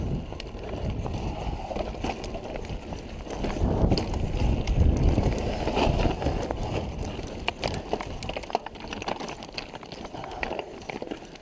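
Mountain bike rattling and clattering over a rocky trail, tyres crunching on loose stones with many sharp knocks, under a low rumble of wind on the microphone that is heaviest about three and a half to six and a half seconds in.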